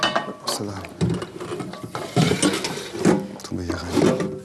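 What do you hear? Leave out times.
Metal kitchen utensils clinking and scraping against a cooking pot and plates in scattered separate knocks, some ringing briefly, as food is dished up.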